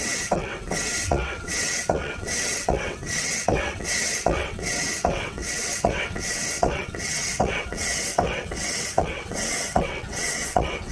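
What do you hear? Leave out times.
A 14-inch Belbal latex balloon being blown up by mouth.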